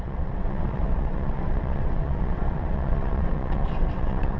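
Steady road and engine rumble heard inside a vehicle's cab while driving at highway speed.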